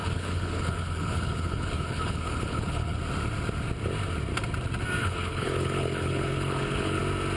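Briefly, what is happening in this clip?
Motorcycle engine running at town speed.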